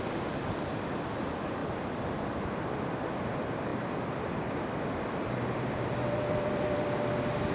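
Ocean surf breaking on a rocky beach: a steady, even roar of waves. Faint steady low tones join in about five and a half seconds in.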